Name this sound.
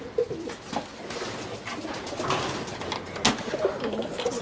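pigeon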